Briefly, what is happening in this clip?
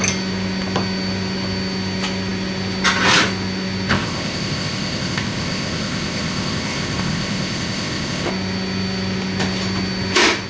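Steady electrical hum of powered bench equipment, with a few small taps and clicks of tools on a circuit board.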